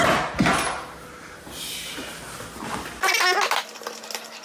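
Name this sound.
speech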